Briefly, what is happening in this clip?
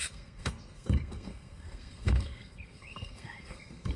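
A handful of knocks and thumps as a removable rear seat is handled and lifted into a Mercedes-Benz A160 (W168), its frame bumping the car's floor and trim. Birds chirp faintly in the background.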